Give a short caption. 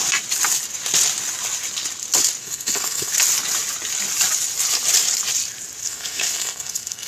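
Dry vines and bamboo stakes rustling and snapping as they are pulled and handled, with irregular sharp cracks over a steady rustle.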